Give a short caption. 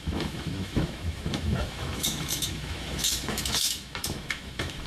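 Scattered light clinks and taps of metal kitchen utensils against a pan and dishes, a dozen or so short knocks at irregular intervals.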